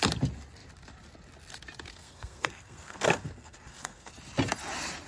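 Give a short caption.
A cardboard 12-pack case of La Croix sparkling water cans being torn open by hand, with irregular ripping and tearing of the cardboard and aluminium cans knocking together as they are pulled out.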